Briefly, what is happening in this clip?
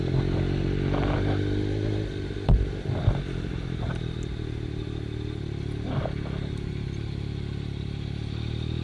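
Yamaha MT-09's three-cylinder engine running at low speed as the motorcycle rolls off.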